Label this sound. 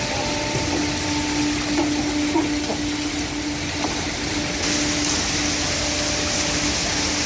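engine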